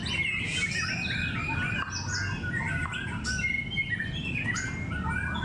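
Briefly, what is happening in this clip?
Many caged white-rumped shamas singing at once: a dense, continuous chorus of quick, overlapping whistled phrases and notes.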